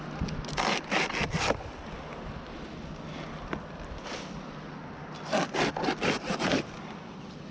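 Hand saw cutting through dry palm frond stems at the crown of a palm tree. About four quick strokes come half a second in, then another five or so around five seconds in.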